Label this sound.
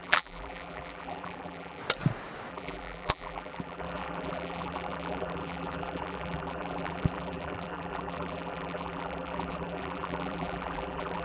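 river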